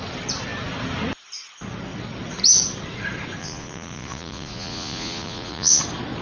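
Steady high-pitched insect trill with short high chirps about every second, the loudest about two and a half and five and a half seconds in. The sound cuts out for about half a second about a second in.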